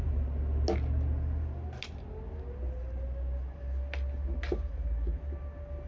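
Sword blows in sword-and-shield sparring: about six sharp strikes, the loudest about half a second in, over a low steady rumble.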